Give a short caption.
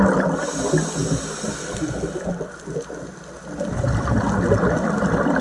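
Scuba diver's regulator underwater.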